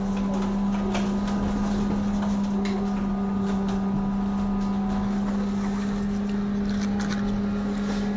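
Inside a moving trolleybus: a loud steady electric hum holds one pitch throughout, over a low road rumble. Scattered short clicks and rattles come from the body.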